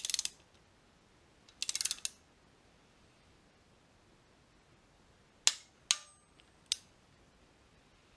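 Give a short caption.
Torque wrench ratcheting in two short strokes while tightening a rocker arm bolt on an LS cylinder head.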